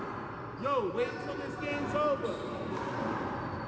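A handball bouncing on the court in a large hall, with a few short, sharp pitched sounds about a second in and again near the middle.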